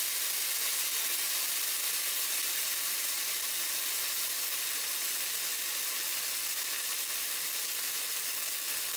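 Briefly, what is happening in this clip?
Eggplant pieces sizzling in oil in a frying pan.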